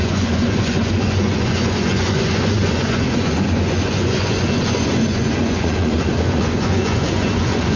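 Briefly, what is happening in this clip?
Loaded coal cars of a freight train rolling past close by: a steady rumble of steel wheels on rail, with scattered clicks over the rail joints and a faint high squeal now and then.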